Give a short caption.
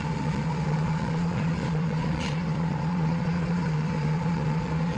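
Pit furnace for melting brass running under forced draught: its air blower gives a loud, steady drone with an even hum and a fixed higher tone. A few short clicks sound over it.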